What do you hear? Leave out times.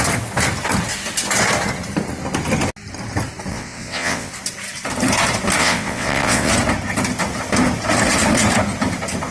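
A refuse truck's rear bin lifter, a Geesinknorba Combi-split on a GPM IV body, tips and shakes a wheelie bin empty with repeated clanking and banging. The truck's engine runs steadily underneath.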